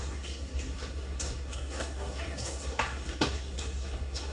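Chopsticks clicking against bowls while eating, a few scattered light clicks over a steady low hum.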